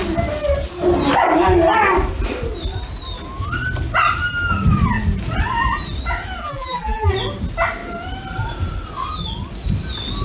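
Dogs whining: a string of short, high, falling whimpers, with one louder, longer cry about half a second in.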